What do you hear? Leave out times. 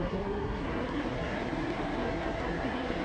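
Vintage Late Model race car's carbureted engine at racing speed on a dirt oval, heard loud from on board. It revs up along the straights and falls back going into the turns, several times over.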